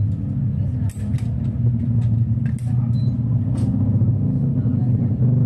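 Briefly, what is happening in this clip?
Badminton racket being strung with Ultimax string on a stringing machine: about six sharp clicks and snaps of the string and clamps, over a loud steady low rumble.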